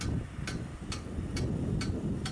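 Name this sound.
level-crossing bell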